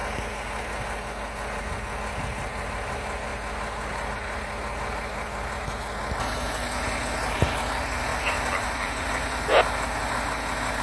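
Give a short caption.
A parked Pierce fire engine idling steadily.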